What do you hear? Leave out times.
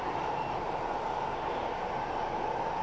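Cabin noise of an SMRT C151 metro train running: a steady rumble with a high steady whine.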